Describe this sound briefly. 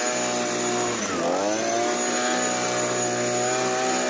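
Petrol leaf blower running, its small engine revved up and throttled back several times.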